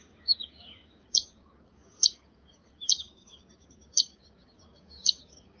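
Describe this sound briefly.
Zitting cisticola singing.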